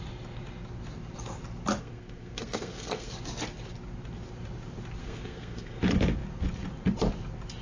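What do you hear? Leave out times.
Handling noise as a sealed case of card boxes is opened: scattered knocks and clicks.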